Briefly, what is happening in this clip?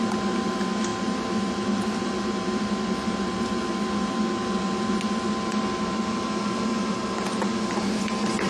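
Radial fan of a homemade tornado machine running steadily with a constant hum, broken by a few sharp clicks.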